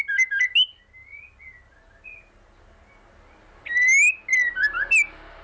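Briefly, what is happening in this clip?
White-rumped shama singing.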